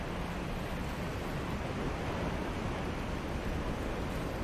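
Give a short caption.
Distant ocean waves breaking and washing onto a beach, with a steady rush of wind.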